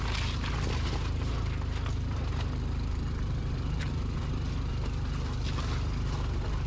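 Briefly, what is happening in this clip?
Small single-cylinder four-stroke trail motorcycle running steadily while being ridden over a rocky trail.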